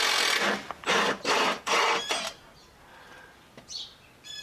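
Small cordless power tool, such as a stubby impact wrench or ratchet, whirring in one burst of about a second and then four short trigger blips, with a few brief high squeaks near the end.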